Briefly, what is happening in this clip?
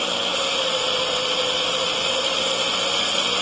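Electric hand drill running steadily.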